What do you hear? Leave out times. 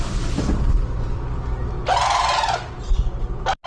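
Brolga calling.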